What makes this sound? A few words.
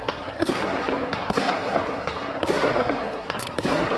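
fireworks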